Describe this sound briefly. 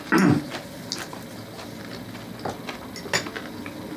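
Cutlery clicking and scraping on plates while eating, a few scattered clinks.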